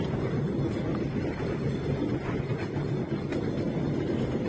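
Cambodian bamboo train (norry) running along the rails: a steady low rumble of its small engine and wheels on the track, with wind buffeting the microphone.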